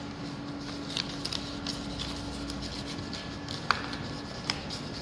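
Origami paper being folded and creased by hand: soft rustling with scattered crisp crackles, the sharpest about three and a half seconds in, over a faint steady hum.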